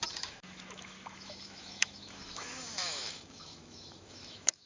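Small knocks and clicks of someone moving about in a fishing boat, with a brief rustle or splash in the middle and a low steady hum for a couple of seconds.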